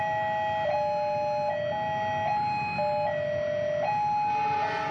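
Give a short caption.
Level-crossing warning alarm sounding a steady two-tone high-low alternation as a diesel-hauled passenger train approaches.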